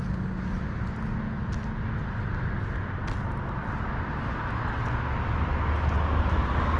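Road traffic: a steady rumble of vehicles, with one growing louder near the end as it approaches.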